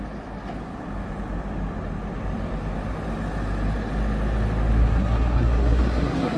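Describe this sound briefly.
Diesel engine of a Mercedes-Benz 917 fire engine approaching at low speed, with road noise, growing steadily louder as it nears.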